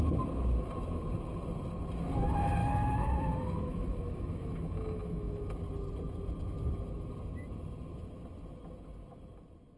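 Renault Twingo Gordini heard from inside the cabin as it slows: engine and road noise with a faint whine that falls in pitch midway, the sound steadily getting quieter and fading away near the end.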